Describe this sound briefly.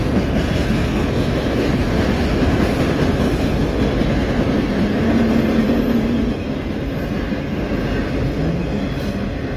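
Autorack freight cars rolling past on the rails: a steady rumble of wheels on track.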